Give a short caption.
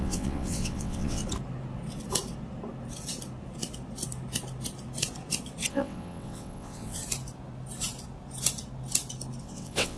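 Grooming scissors snipping again and again as they trim a Bichon Frise's fluffy coat, each cut a short, sharp click.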